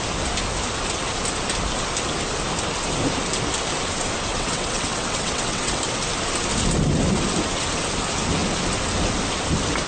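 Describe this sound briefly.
Heavy rain falling steadily.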